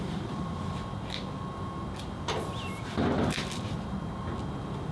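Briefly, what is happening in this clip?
Metal knocks from a first-generation Ford Bronco's steel door being worked by hand as it is fitted: two sharp clunks.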